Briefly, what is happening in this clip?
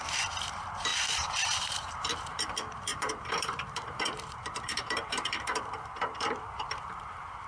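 Steel spanner wrenches clinking and scraping on the threaded lock rings of a coilover as the spring-perch rings are tightened against each other.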